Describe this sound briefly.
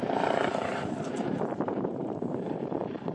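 A steady engine drone.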